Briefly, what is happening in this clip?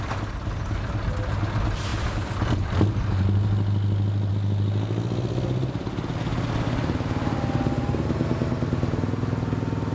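Scania R500's V8 diesel engine running as the 8x4 tipper truck pulls its trailer past at low speed.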